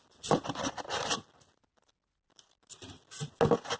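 A red plastic propeller being forced onto the end of a thin wooden stick, a tight fit: short bursts of scraping and rasping in two spells, about half a second in and again about three seconds in.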